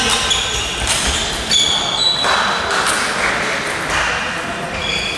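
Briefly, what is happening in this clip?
Table tennis balls clicking off bats and tables, many rallies overlapping across a busy sports hall, with players' voices talking in the background.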